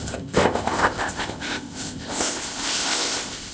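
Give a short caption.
Scissors snipping through the packing tape of a cardboard shipping box.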